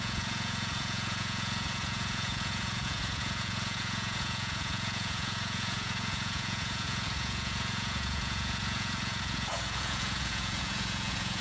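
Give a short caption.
Small Robin 3.5 hp engine of a PR15 walk-behind tiller running steadily.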